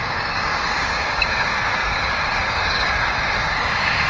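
Wind rumbling on the microphone: a steady, fluttering low rumble with an even hiss above it.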